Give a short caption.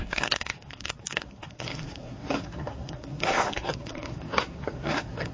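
Close-miked biting and chewing of a nori-wrapped sushi burrito: irregular crunching and wet mouth clicks. A faint steady low hum of the car runs underneath.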